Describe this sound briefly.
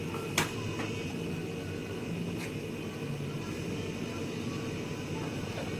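Steady low rumble of kitchen machinery. A few sharp clicks break through.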